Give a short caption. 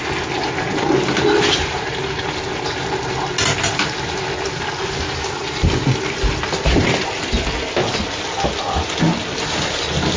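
Kitchen cooking sounds: a steady low hum under scattered clinks and knocks of utensils and cookware, with a few short hissing bursts like liquid or a sizzle.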